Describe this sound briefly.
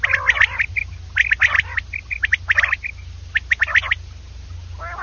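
Common quail calling: a rapid series of short calls in bunches, with only brief gaps between them, over a steady low hum.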